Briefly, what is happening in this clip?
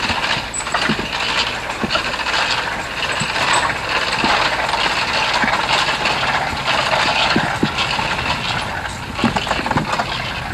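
Small homemade electric trolley car rattling and clattering along its 18-inch gauge track, with many small clicks from its wheels and running gear.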